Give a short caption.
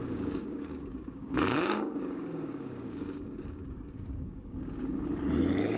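2019 Camaro SS 6.2-litre V8 through a Corsa Xtreme axle-back exhaust: it starts with a loud bark and settles into a steady idle.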